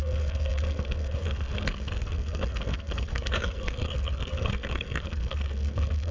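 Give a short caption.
Mountain bike ridden fast over a bumpy dirt forest track, heard from a camera mounted on the bike: a steady low rumble of wind and vibration on the microphone, with irregular rattling clatter from the bike over the rough ground.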